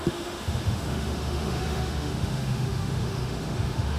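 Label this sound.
rumble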